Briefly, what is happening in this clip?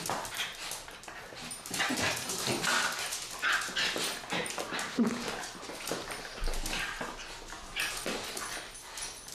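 Two West Highland white terriers play-wrestling on a tiled floor.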